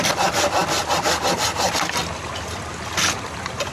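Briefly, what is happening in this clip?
Hand saw cutting wood in several runs of rapid back-and-forth strokes.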